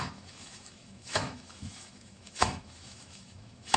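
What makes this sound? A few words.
meat slapping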